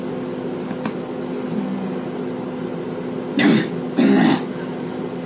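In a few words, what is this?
cough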